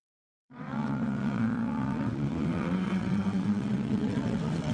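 Autocross race cars' engines running hard on a loose dirt track, cutting in abruptly about a second in, with engine notes rising and falling as the cars accelerate and slide.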